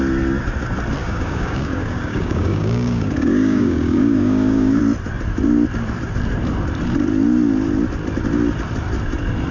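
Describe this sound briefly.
Dirt bike engine revving up and down again and again as the throttle is opened and closed on an enduro trail.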